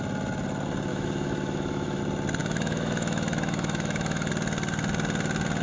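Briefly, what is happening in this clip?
Single-cylinder diesel engines of two-wheel walking tractors running steadily under load, hauling trailers through deep mud.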